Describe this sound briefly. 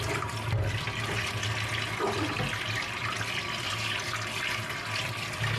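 Kitchen tap running into a pan of raw chicken pieces in a stainless-steel sink, the water splashing as hands rub the chicken clean.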